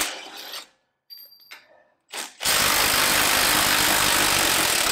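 Impact wrench hammering on the strut's lower mounting bolts. It cuts off just after the start, gives a short blip about two and a half seconds in, then runs steadily from just under three seconds on.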